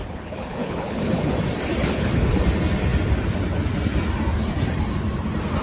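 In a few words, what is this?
freight train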